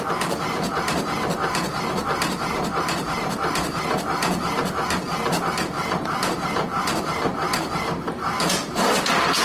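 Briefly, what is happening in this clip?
HP DeskJet 4255e inkjet printer printing a page. It runs with a steady rapid ticking as the print carriage moves back and forth.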